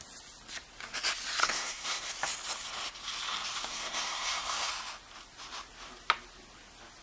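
A sheet of white paper being folded in half on a tabletop, with hands sliding and rubbing over it to press the crease flat. There are two sharp taps about a second and a half apart, in the second half.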